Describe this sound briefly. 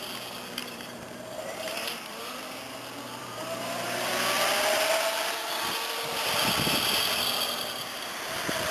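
Electric trike's Lynch electric motor whining as it drives and accelerates, its pitch rising and falling with speed.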